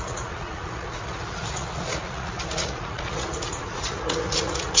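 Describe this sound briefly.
Sun conures shifting about in a plastic basket: scattered soft clicks and scratches of claws and beaks on the plastic and bedding.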